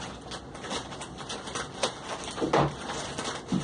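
Plastic diaper package crinkling and rustling as it is torn open by hand, in scattered short crackles.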